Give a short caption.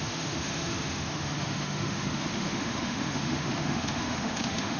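Rubber profile extrusion and vulcanization line running: a steady machine hum under a high hiss.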